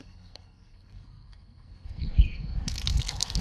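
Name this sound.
plastic tub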